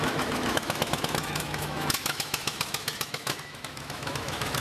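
Old tractor engine running slowly with a quick, even train of popping exhaust beats. A steady low hum underneath stops about two seconds in.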